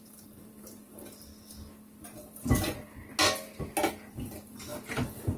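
Metal kitchen tongs clicking and knocking against a stainless steel roasting pan and its wire rack as roast chickens are turned. It is quiet at first, then a handful of scattered clicks and knocks start a little over halfway through, the loudest about three and a half seconds in.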